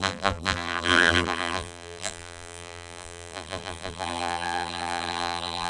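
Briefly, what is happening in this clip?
Motors of an automated lab pipetting robot whirring as its arm moves to fetch a tube from the coil: two spells of whine that sweeps up and down, with clicks between them.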